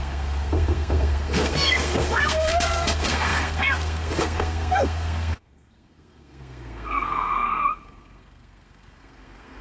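A cat meowing and yowling in rising, bending cries over the steady low drone and knocking of a moving van, all of which cuts off suddenly about five seconds in. A short, single steady tone follows about a second later, then faint street traffic.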